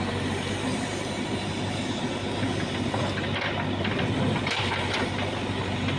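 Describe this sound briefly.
Manitou backhoe loader's diesel engine running steadily as the backhoe digs, rising a few times under hydraulic load, with a few sharp clanks of the bucket against rock and soil.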